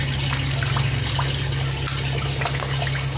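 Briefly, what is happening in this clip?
Water splashing and slurping as a crowd of koi thrash and jostle at the pond surface around a hand, in many irregular small splashes, over a steady low hum.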